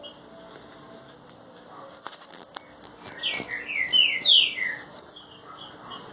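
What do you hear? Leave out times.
Green-winged saltator (trinca-ferro) singing.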